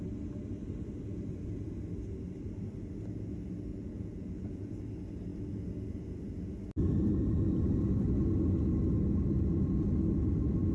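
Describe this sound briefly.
Steady rumble of a jet airliner heard from inside the cabin.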